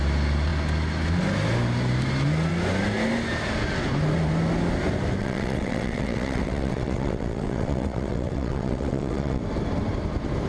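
Porsche 987 Cayman's flat-six engine accelerating hard through several gears, its pitch climbing and dropping back at each upshift. After about seven seconds a steady rush of wind and tyre noise on the side-mounted camera takes over.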